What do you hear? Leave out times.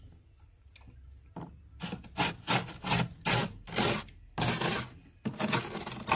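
A metal utensil scraping thick frost and ice off the walls of a freezer compartment.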